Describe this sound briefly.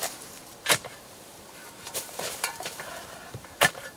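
Digging in garden soil.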